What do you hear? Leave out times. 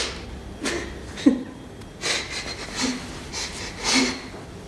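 A woman sobbing.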